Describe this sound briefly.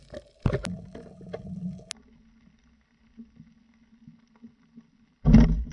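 Muffled underwater sound through a camera's waterproof housing: a few sharp knocks.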